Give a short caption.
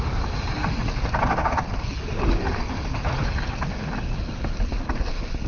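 Propain Tyee enduro mountain bike descending a dirt and gravel forest trail: tyres rolling and crunching over the surface, with steady rattles and knocks from the bike and wind rumbling on the microphone.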